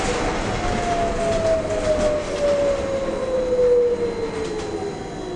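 Electric traction motor of a New Flyer XT40 trolleybus, heard from inside the cabin, whining steadily lower in pitch as the bus slows, over the rumble of the ride.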